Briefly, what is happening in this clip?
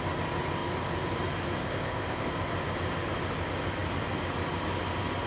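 Heavy engine-driven machinery running with a steady drone.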